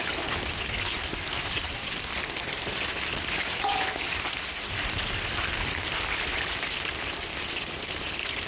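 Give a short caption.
Marinated quail pieces deep-frying in hot oil in an iron kadai.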